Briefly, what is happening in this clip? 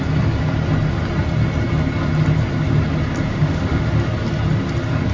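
A steady low rumble that stays the same throughout, with no clear pitch and no separate knocks.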